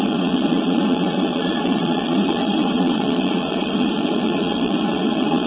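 Steady low rumbling hiss of underwater ocean background noise from a hydrophone recording, with no distinct knocks, cries or calls.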